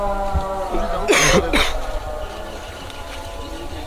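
A man coughing twice in quick succession, about one and a half seconds in, over a steady background drone.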